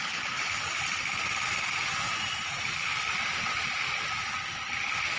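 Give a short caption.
JCB 3DX backhoe loader's diesel engine running as the machine drives, with a steady whine over the engine note.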